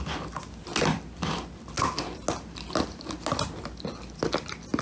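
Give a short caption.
Old English Sheepdog puppy chewing and crunching a whole quail treat.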